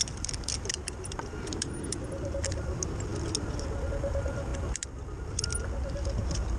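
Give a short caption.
Metal rope-access hardware, carabiners and rope devices, clinking and clicking irregularly in small clusters as gear is handled during a rope transfer. Under it runs a steady low rumble.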